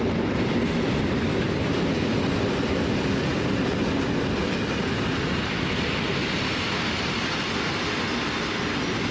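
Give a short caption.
Freight train of covered hood wagons rolling past at close range, behind an NS class 1600 electric locomotive.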